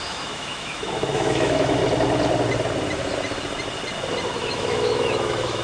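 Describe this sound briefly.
African elephants in a large herd giving low rumbling calls.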